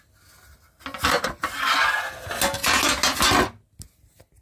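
Small bottles and packaging of an e-liquid box being handled, with clattering and rubbing and several sharp clicks, from about a second in to nearly four seconds in.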